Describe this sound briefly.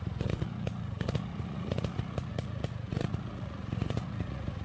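Trials motorcycle engine running at low revs with short throttle blips and sharp knocks as it is ridden slowly over roots and logs.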